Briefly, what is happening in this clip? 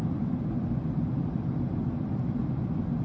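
Steady, low cabin noise of a jet airliner in cruise flight: engine and airflow noise heard inside the cabin, even throughout.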